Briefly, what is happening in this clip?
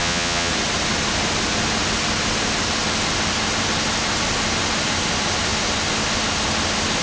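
Pure sine-wave test tone at 10,587 Hz, a single high-pitched steady whistle held at constant level, used to test a speaker and to shake water and dust out of it.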